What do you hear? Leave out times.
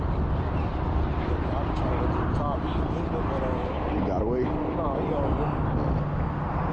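Wind buffeting the microphone in a continuous low rumble.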